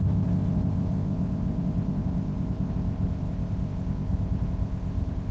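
Steady low hum with a faint constant higher whine under a light hiss: background machine or electrical noise picked up by the microphone.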